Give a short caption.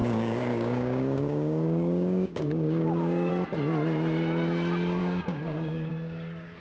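Rally cars accelerating hard through the gears.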